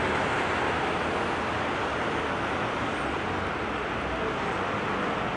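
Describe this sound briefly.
Steady city traffic noise, an even wash of road traffic.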